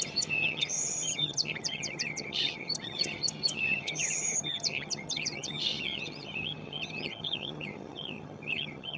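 Birds chirping and singing: a dense, overlapping run of quick high chirps and short whistles that starts abruptly.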